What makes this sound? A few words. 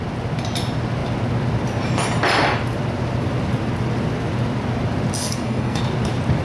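metal parts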